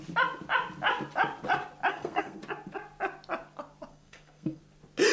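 A man laughing in quick pitched bursts, about three a second, fading away over a few seconds; just before the end comes one short, loud breathy burst.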